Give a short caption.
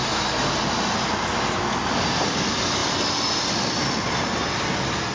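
Heavy diesel machinery running steadily: a lattice-boom crane's engine working as it lifts a precast concrete bridge section, with a tractor-trailer's engine running alongside.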